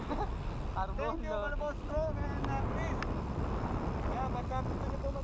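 Loud wind buffeting on the microphone of a camera moving along with a bicycle at riding speed, with voices calling out over it, about half a second in and again near the end.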